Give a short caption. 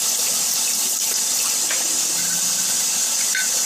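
Tap water running and splashing as a chrome-plated motorcycle part is rinsed over a basin.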